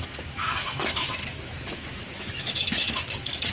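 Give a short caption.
Kitchen knife shaving thin slices off a fresh bamboo shoot.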